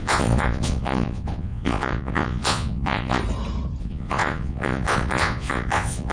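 Table tennis rally: the celluloid-plastic ball clicks off the bats and bounces on the table, three or four sharp clicks a second, with a break of about a second midway. One bat is faced with the hard 60-degree Xiom Omega VII China Ying rubber.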